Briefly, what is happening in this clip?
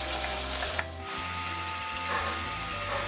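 Pork back ribs sizzling in a frying pan as a soy sauce and tuna-extract seasoning reduces around them.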